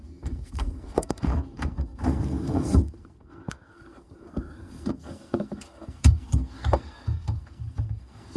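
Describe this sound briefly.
Handling noise: irregular clicks, knocks and rubbing as the phone is moved about and channel-lock pliers are set on an old corroded shut-off valve under a sink.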